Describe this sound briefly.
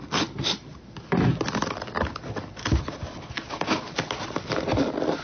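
A cardboard shipping box is cut open with a kitchen knife: packing tape and cardboard tearing, with scrapes and a few sharp knocks as the box is handled.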